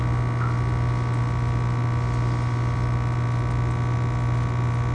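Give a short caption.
Aquarium filter pump humming steadily at a low pitch, with faint water trickling and bubbling.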